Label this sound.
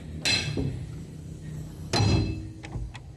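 metal clang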